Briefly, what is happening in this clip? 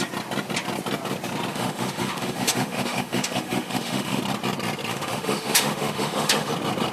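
1951 International truck's engine, fitted with a 3/4 race cam, running with an uneven, pulsing beat. A few sharp clicks come over it.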